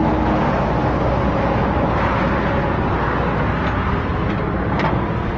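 Highway traffic rushing past close by, loudest at the start and easing off. A single sharp click comes about four and a half seconds in.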